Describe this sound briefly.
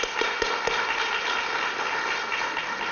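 Applause.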